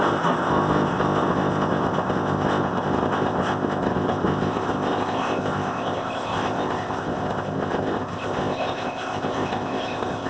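Steady running noise of a moving train heard from aboard: a continuous rumble of wheels on the rails mixed with rushing wind.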